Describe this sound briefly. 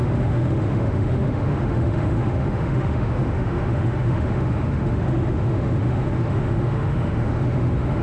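Steady, unchanging low rumble with a noisy hiss above it, loud throughout and with no distinct events.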